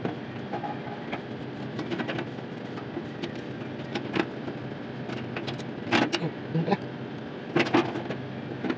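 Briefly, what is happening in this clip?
A steady low mechanical hum runs under scattered sharp clicks and knocks of hands and tools handling the wiring of an outdoor air-conditioner unit.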